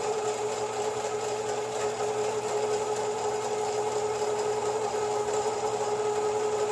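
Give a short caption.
Motorized line-spooling machine running at a constant speed with a steady hum, winding 130 lb hollow-core braid from a bulk spool onto an Avet LX Raptor reel.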